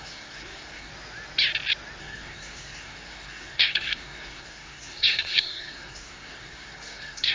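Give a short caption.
Grey partridge calling.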